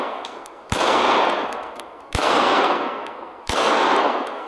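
Kimber K6s 2-inch-barrel revolver firing 158-grain lead .38 Special rounds: four single shots, about a second and a half apart with the last one coming a little sooner, each followed by a long fading echo.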